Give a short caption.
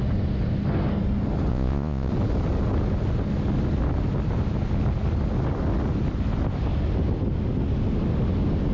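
Wind rushing over the microphone of a camera mounted on a motorcycle at highway speed, over the steady hum of the motorcycle's engine.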